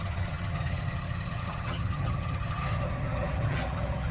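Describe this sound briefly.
JCB 3DX backhoe loader's diesel engine running under load as the machine pushes and levels soil with its front bucket.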